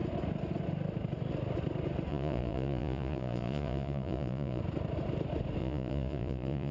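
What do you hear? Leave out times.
Dirt bike engine heard close up from the riding bike itself, at low speed on rough rocky trail.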